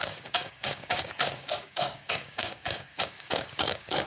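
A small metal utensil tapping and poking in a stainless steel pot of black granular material, a quick, uneven run of sharp clicks about four a second.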